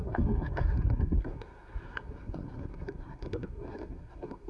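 Handling knocks and rustles as a landing net holding a fish is brought onto a plastic kayak's deck: scattered sharp clicks and taps. Low wind rumble on the microphone through the first second and a half, then only the taps.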